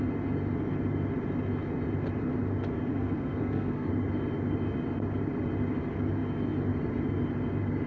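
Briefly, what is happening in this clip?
Steady hum of a London Underground 2009 Stock train's on-board equipment as it stands at a station platform, heard from inside the carriage.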